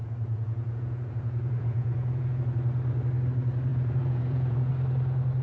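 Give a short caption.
A late-1930s BMW car's straight-six engine running at a steady pitch as the car approaches, growing gradually louder.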